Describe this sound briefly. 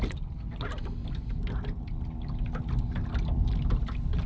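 Wind buffeting the microphone on an open fishing boat, with scattered knocks and water slapping at the hull.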